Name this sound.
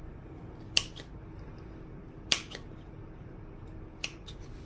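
tool handling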